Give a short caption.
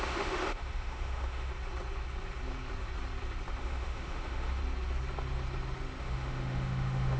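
A steady low hum with stretches of hiss that start and stop abruptly.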